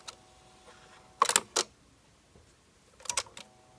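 Dual 1228 turntable's automatic start/stop mechanism cycling, with two quick clusters of mechanical clicks as the tonearm lifts and moves: one about one and a half seconds in, another about two seconds later. The mechanism is now working correctly after repair.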